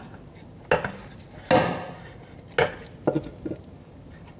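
Sharp metallic clinks as a small pin is worked into its hole in the Sunbeam 1000HP's gearbox casing: three loud clinks about a second apart, the second ringing briefly, then a few lighter taps.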